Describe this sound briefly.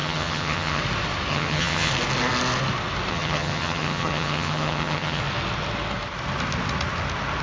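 Model freight cars rolling along the layout track: a steady rolling noise of small metal wheels on rails.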